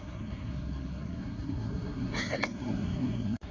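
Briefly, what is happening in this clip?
Steady low rumble of outdoor street ambience.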